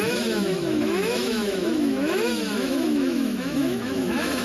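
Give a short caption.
Several superbike engines revving over and over, their overlapping revs rising and falling in pitch again and again.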